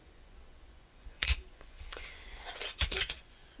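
Thin laser-cut wooden ornaments clacking as they are handled and set down on a table: one sharp click about one and a half seconds in, then lighter clicks and rustling.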